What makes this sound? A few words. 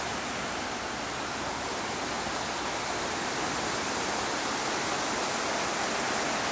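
surf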